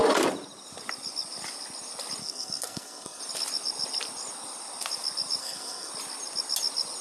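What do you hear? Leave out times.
Crickets chirping steadily at night, with bursts of rustling and knocking as gear is handled at the car.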